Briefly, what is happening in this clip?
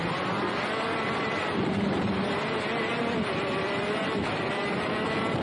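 KZ shifter kart's 125 cc two-stroke engine at racing speed, its pitch climbing and falling over and over as it accelerates along the straights and slows for corners.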